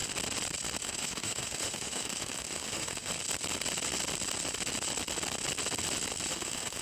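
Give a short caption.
Caterham Seven race car's engine running hard at racing speed, heard from an onboard camera with wind rushing over the open car, making a loud, steady roar of engine and air with no letup.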